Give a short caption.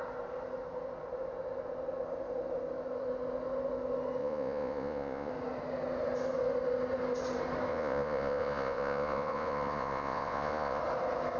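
Class 91 electric locomotive at the head of an InterCity 225 train slowing as it runs in, its motor whine falling in pitch as it comes to a stand.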